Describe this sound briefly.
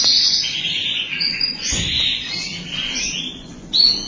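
A room full of canaries and goldfinches chirping and singing all at once, short calls overlapping with longer warbling trills.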